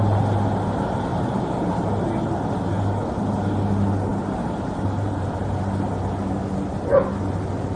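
Outdoor ambience with a steady low hum that comes and goes, and a single short dog bark about three-quarters of the way in.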